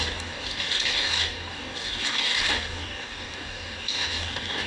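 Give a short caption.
Timberjack 1470D harvester head feeding and delimbing a spruce stem.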